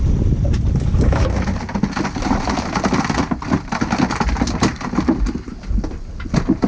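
Wind buffeting the microphone on a boat at sea, with water splashing and crackling against the hull.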